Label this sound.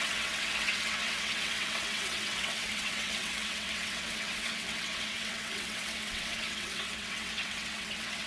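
frying meat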